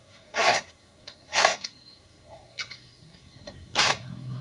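A saw file rasping across the teeth of a crosscut handsaw to sharpen them, in short separate strokes. Two loud strokes come about a second apart in the first half and a third near the end, with fainter strokes between.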